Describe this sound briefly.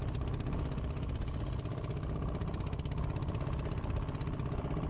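A fishing boat's diesel engine running steadily, with a fast, even beat.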